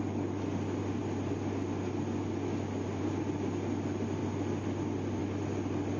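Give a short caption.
Steady cabin drone of an ATR 72-600's twin turboprop engines and propellers in flight, heard from inside the passenger cabin, with a strong deep hum under the rushing noise.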